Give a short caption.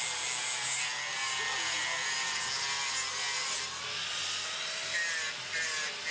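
Carving chainsaw cutting into a large wooden sculpture, running steadily.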